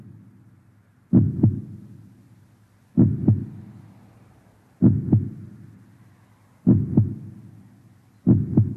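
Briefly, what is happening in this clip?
A slow heartbeat.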